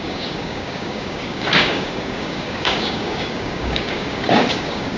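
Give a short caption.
Three short, sharp knocks as model railway rolling stock is handled and set down on the layout, over a steady background hiss; the third knock is the loudest.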